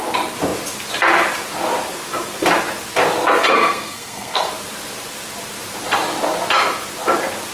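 Irregular knocks and clicks from the handwheel, belt area and a screwdriver of a walking foot sewing machine being worked on by hand, the loudest about half a second in.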